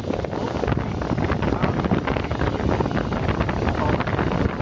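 Strong wind buffeting on a phone microphone held right in the airflow of a large Delta axial cooling fan: a dense, rough rushing rumble with constant irregular pops.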